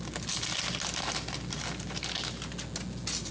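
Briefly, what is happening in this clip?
Foil wrapper of a football trading card pack crinkling in many short crackles as it is torn open by hand and the cards are pulled out.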